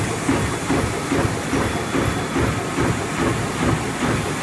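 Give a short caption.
GUR-IS PS-ROLL 420 bag-making machine running, its sealing and perforating section cycling in a fast, even rhythm as plastic film feeds through the rollers.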